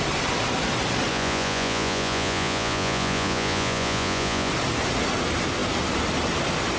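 Waterfall pouring off artificial rockwork: falling water making a steady, even hiss that cuts in abruptly just after the start.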